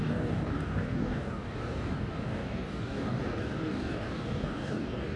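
Steady city background noise, mostly a low, even rumble of traffic with no distinct events.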